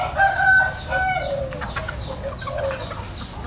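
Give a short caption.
Zebra dove (perkutut) cooing in a steady series of short notes, mixed with chickens clucking.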